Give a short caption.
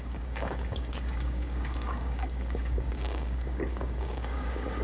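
Close-miked chewing of a mouthful of hard-coated Xylitol pellet gum: the candy shell crunches and clicks irregularly between the teeth. A steady low hum runs underneath.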